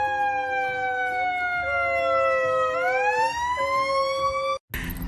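Emergency vehicle siren wailing, its pitch sliding slowly down and then sweeping back up about two and a half seconds in, with a second steadier tone beneath it. It cuts off abruptly about four and a half seconds in.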